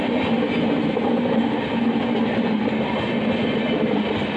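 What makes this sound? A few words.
passenger train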